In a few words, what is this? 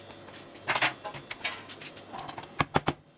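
frying pan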